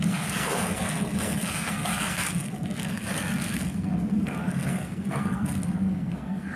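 A plastic bag rustling as it is pulled away from raw fish in a steel bowl, in irregular rustles over a low steady hum, cut off abruptly just before the end.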